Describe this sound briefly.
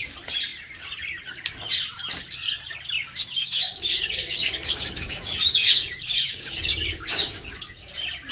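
A flock of budgerigars chattering and warbling without a break, a dense mass of small high chirps with the odd louder squawk.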